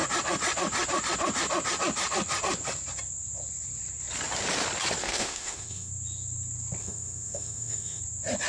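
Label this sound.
machete and saw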